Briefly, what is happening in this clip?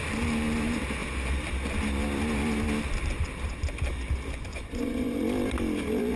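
KTM 250 XC two-stroke dirt bike engine running hard, its pitch rising and falling again and again as the throttle is worked along a tight wooded trail, over a steady wind rumble on the helmet-camera microphone. A few sharp knocks break through.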